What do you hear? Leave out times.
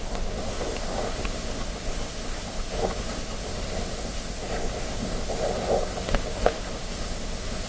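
Underwater ambience picked up through a waterproof camera housing: a steady, muffled low rumble with many small clicks and pops scattered through it.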